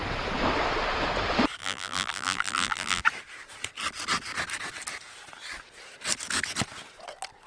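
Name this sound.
knife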